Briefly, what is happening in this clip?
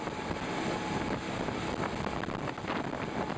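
Motorboat engine running at speed while towing a loaded banana boat, under a steady rush of wind and churning wake water.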